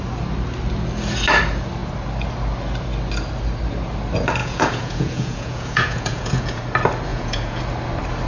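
Aluminium craft wire being twisted and wound by hand around a wooden spoon, giving a handful of short sharp clicks and scrapes, the loudest about a second in.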